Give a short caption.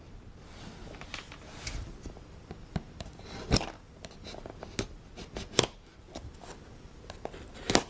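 A cardboard LEGO set box being opened by hand: the flap tearing open and the cardboard rubbing and clicking.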